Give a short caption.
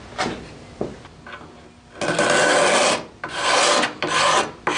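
Hand scraper drawn over oak table legs, scraping off a brittle old finish: repeated short scraping strokes in two runs.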